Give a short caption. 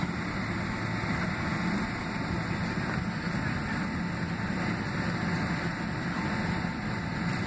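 Steady cabin noise inside a taxiing Boeing 767-300ER: its two General Electric CF6-80C2B6 turbofans run at low taxi thrust, a steady low hum under an even hiss. A few faint clicks are heard along the way.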